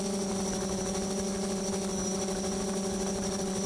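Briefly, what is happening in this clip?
Quadcopter drone's propellers and motors humming steadily at one pitch as it hovers, with a thin high whine above the hum.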